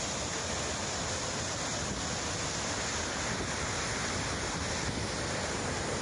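Dam outlet discharge: a powerful jet of water gushing out of a concrete outlet tunnel and crashing into the churning basin below, a loud, steady rush of white water.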